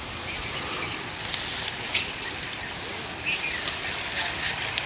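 Steady outdoor background noise with a low rumble, scattered light clicks, and faint distant voices in the second half.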